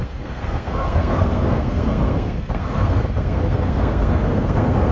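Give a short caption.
Strong wind buffeting the phone's microphone, a dense low rumble that swells and dips.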